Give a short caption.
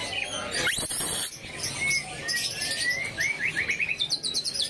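Caged songbirds singing: clear whistled phrases.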